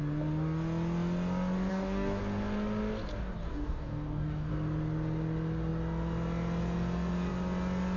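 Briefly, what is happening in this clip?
Toyota AE86's 4A-GE twin-cam four-cylinder breathing through a SACLAM exhaust, heard inside the closed cabin under full-throttle acceleration.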